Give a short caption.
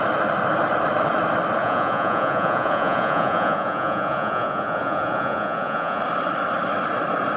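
Propane burner of an outdoor turkey fryer running under a pot of peanut oil, a loud, steady rushing of the gas flame as the oil heats toward frying temperature.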